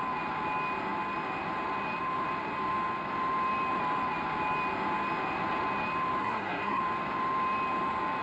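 Early experimental gas turbine jet engine running on a test stand: a steady rushing noise with a high, steady whine over it.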